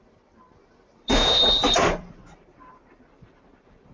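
Geo Knight DK25SP air-assist swing-away heat press finishing its press cycle: a short hiss of released air with a steady high beep over it, starting suddenly about a second in and ending under a second later as the press opens.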